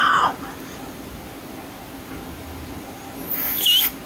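A whispered word at the start, then near silence with faint room tone; a brief high rustle with a short squeak comes shortly before the end.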